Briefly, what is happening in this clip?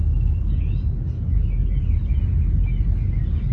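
Outdoor ambience: small birds chirping repeatedly over a steady low rumble.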